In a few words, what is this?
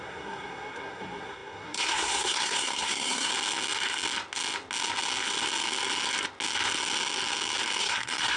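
arc welder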